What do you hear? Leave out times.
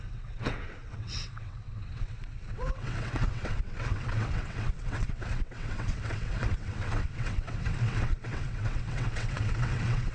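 A windsurfer planing fast over chop. Wind buffets the microphone of the body-mounted action camera in a loud, steady rumble, over rushing water, hissing spray and the board knocking on the chop.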